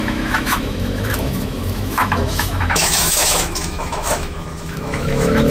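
Hand tin snips cutting thin polished sheet metal: a series of sharp clicks and snips, with a longer scraping cut about three seconds in.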